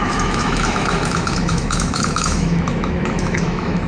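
Small plastic figure being handled: light clicks and taps of hard plastic under the fingers, with a quick run of ticks about half a second in.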